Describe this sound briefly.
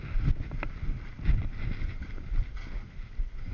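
Skis, 2013 Blizzard Bonafides, hissing and scraping through snow, swelling and fading with each turn, over wind rumbling on the microphone, with scattered sharp clicks.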